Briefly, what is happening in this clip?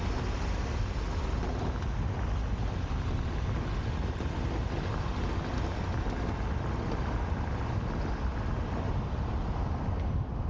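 Wind rushing over the microphone of a camera mounted on the roof of a moving car, over a steady low rumble of road and tyre noise.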